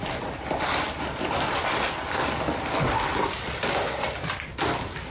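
Packing material being pulled out of a tall platform boot, rustling and crinkling in irregular bursts with small clicks, the sharpest crackle a little before the end.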